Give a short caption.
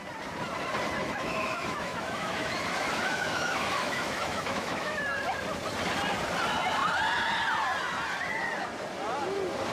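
Riders on the Expedition Everest roller coaster screaming and yelling in long rising and falling cries over a steady rush of wind and the running coaster train.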